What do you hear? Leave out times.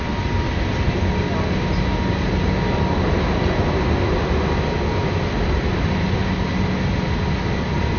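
Electric passenger train running, heard from inside the carriage: a steady rumble of wheels on rail with a faint electric hum.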